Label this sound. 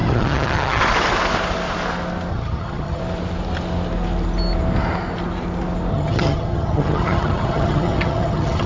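skiing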